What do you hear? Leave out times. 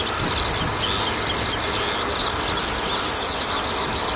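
Insects chirping and trilling steadily in grassland, with a steady high-pitched hiss above them.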